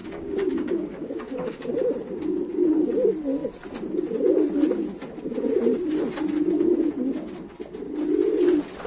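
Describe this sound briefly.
Domestic pigeons cooing over and over, with water splashing and wings fluttering as they bathe in a shallow tray.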